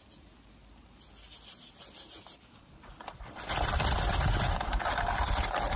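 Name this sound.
cloth wiping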